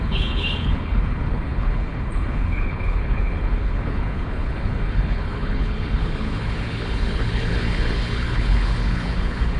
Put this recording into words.
Traffic Sound, Bell sounds, Riding a bicycle bell sounds are everywhere to pick up messages can be recovered, Binaural recording, Zoom H6+ Soundman OKM II